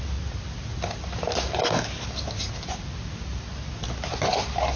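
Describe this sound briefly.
Cardboard Beyblade box and its paper packaging being handled and turned over in the hands.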